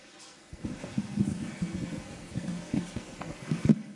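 A run of soft, irregular low knocks and bumps starting about a second in: handling noise on a live handheld microphone.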